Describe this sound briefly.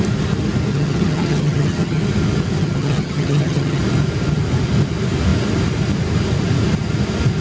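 Steady engine and airflow rumble heard inside the cabin of a Boeing 787 Dreamliner as it climbs out at low altitude, loud and even throughout.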